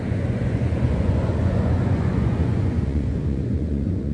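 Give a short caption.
Ocean surf breaking and washing up a sandy beach.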